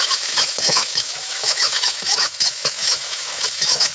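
Metal spatula scraping and clicking against a metal pan as egg is scrambled in hot oil. The oil sizzles steadily underneath.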